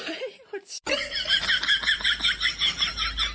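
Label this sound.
laughter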